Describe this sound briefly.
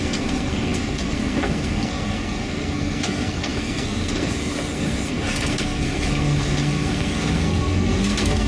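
Inside a tour bus on the move: steady engine and road rumble with a few light rattles and clicks.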